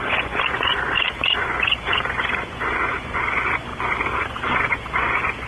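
Barn owls in a nest box giving raspy hissing "snore" calls in a steady string of short bursts, around mating. A few brighter, higher chittering notes come about a second in.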